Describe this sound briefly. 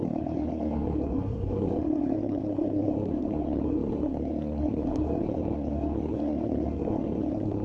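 Honda TRX400EX ATV's single-cylinder four-stroke engine running under way.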